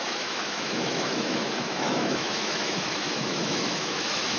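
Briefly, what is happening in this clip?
Severe thunderstorm: heavy rain and strong wind make a dense, steady noise.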